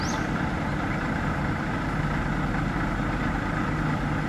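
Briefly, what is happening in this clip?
Truck engine idling steadily.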